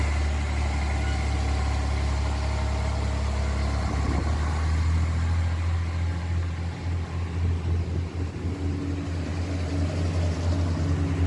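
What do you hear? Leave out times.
Irish Rail diesel multiple unit's underfloor engines running with a steady note.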